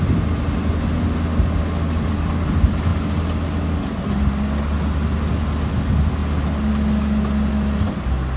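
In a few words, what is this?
diesel engine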